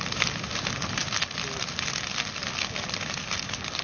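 Wooden shed burning: dense, rapid crackling and popping of burning timber over a steady hiss.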